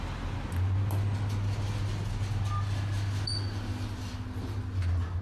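ThyssenKrupp Synergy traction elevator car riding between floors: a click about half a second in, then a steady low hum of the car in motion that fades just before the end, with a faint short high beep about three seconds in.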